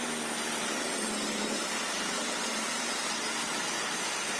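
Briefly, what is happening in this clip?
Uchiha UC 255 900-watt circular saw, fitted with a 7¼-inch 60-tooth Bosch blade, ripping lengthwise through a thick 2-inch wooden beam, running steadily under load.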